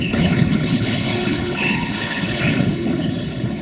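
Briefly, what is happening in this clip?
Freight tank wagons' bogies rolling over a railway switch, steel wheels clacking over the rail joints and frog with a steady rumble. A few brief high squeals come from the wheel flanges against the rails.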